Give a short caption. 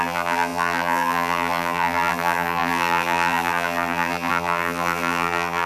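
Motor-driven straw chopper (chaff cutter) running steadily with a constant mechanical drone.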